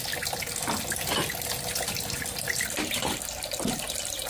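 Water dripping and splashing in irregular drops, like runoff from a tap or pipe, with the two sharpest splashes near the end.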